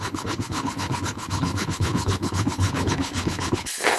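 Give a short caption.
A flat steel scraper rasping against a spalted wood form on a lathe.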